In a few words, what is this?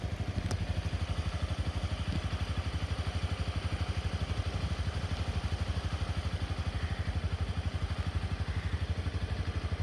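engine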